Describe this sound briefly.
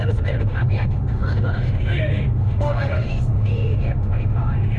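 Conversation and laughter inside the cabin of a Mercedes-AMG GT S on the move, over the steady low drone of its engine and tyres at cruising speed.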